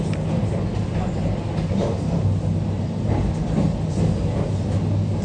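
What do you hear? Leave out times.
Inside a moving ED9MK electric train: the steady low running hum of the train, with wheels clicking now and then over rail joints and switches.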